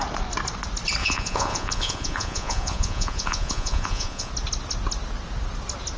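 Outdoor ambience: a rapid, regular high-pitched ticking, about five ticks a second, that breaks off for about a second near the end, over a low wind rumble on the microphone, with a few scattered knocks and short chirps.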